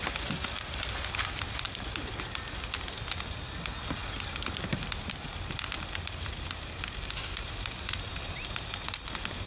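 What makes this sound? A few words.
roasting pig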